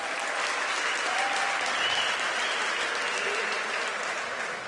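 Large arena crowd applauding, easing off slightly near the end.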